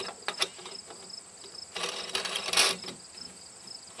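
Clicks and rattles of the HySkore Dangerous Game rifle rest's hardware being handled and adjusted by hand, with a louder scraping rattle about two seconds in that lasts about a second. Insects chirp steadily in the background.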